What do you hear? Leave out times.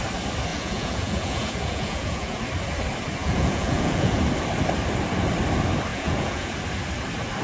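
Ocean surf breaking and washing up the beach.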